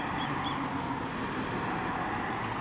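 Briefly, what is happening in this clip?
A car passing on the road.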